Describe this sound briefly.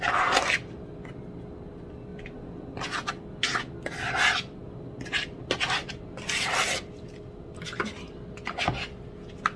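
A metal spoon scraping and stirring through seasoned flour in a plastic mixing bowl, in a dozen or so short, irregular scrapes.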